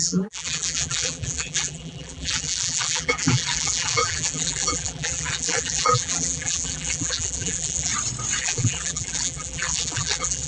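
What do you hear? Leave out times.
A gloved hand kneading and squishing raw ground pork and beef mixed with egg and breadcrumbs in a ceramic bowl. Faint, irregular wet squelching and crackling.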